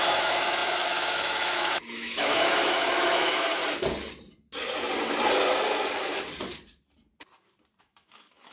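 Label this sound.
drill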